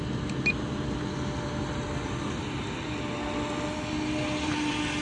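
Rage Black Marlin RC boat's motor running at speed across the water with a steady whine that rises slightly in pitch about three to four seconds in; a single short click just under a second in.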